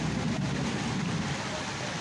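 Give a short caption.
Fast-flowing floodwater rushing and splashing along a street.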